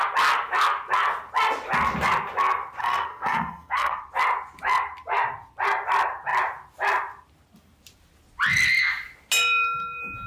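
Fast, even barking, about three barks a second for some seven seconds. Then one louder cry, and near the end a steady ringing tone comes in.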